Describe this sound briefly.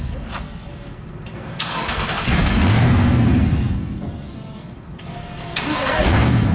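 An engine installed in an old pickup on jack stands being started.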